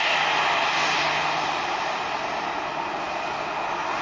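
Airbus A320 jet engines whining steadily at low taxi power as the airliner taxis close by. The sound dips a little midway and swells again near the end.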